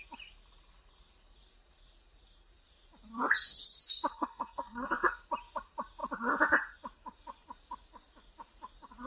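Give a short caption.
Silver pheasants calling.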